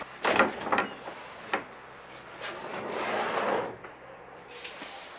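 A wall-mounted fold-down plywood workbench is gripped with a few knocks and then lowered on gas struts. It swings down with a rising rushing, sliding noise that settles about four seconds in, coming down in a controlled way without crashing.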